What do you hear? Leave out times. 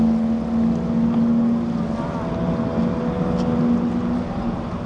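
Twin outboard engines of center-console powerboats running at speed, a steady drone over water spray and wind.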